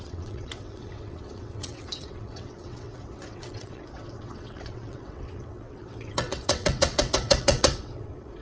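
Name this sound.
tongs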